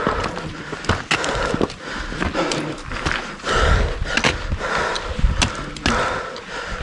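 A hiker's footsteps on a rocky mountain trail: irregular crunching steps with several sharp clicks and knocks, over a low rumble.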